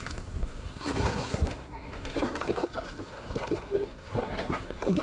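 Hooked rainbow trout splashing and thrashing at the water's surface as it is played in on the line, in irregular bursts.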